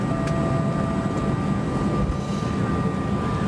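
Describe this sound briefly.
Airbus A320 cabin noise while taxiing, heard beside the wing-mounted jet engine: a steady low rumble with a constant high engine whine.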